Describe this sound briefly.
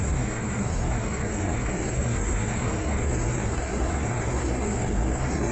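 Steady low drone of distant engines, even throughout, with a thin high steady tone above it.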